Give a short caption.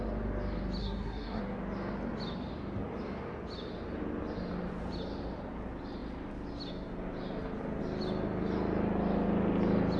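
Airbus H145 rescue helicopter approaching.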